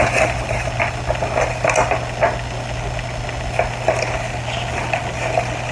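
Paper sheets rustling and crinkling as they are handled and unfolded: a string of short crackles, loudest about two seconds in and sparser later, over a steady low hum.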